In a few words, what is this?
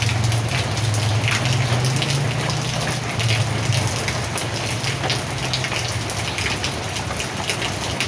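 rain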